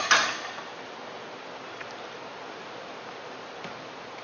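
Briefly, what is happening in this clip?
Loaded barbell racked into the metal uprights of a bench press.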